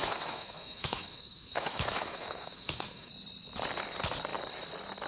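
Crickets chirping in a steady high drone, with footsteps landing about once a second as someone walks up.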